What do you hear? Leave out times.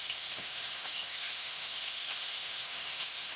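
Flour-coated fish fillets frying in hot oil in a frying pan.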